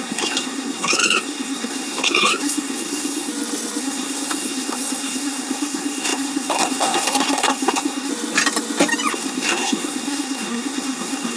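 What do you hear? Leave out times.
Chicken pieces shallow-frying in oil in a stainless steel skillet: a steady sizzle with scattered pops and crackles, over a constant low hum.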